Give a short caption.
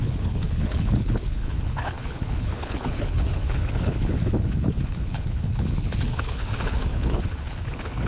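Mountain bike descending a rough dirt and rock trail, with wind buffeting the camera microphone in a steady low rumble. Tyre noise and constant rattling clicks from the bike run through it.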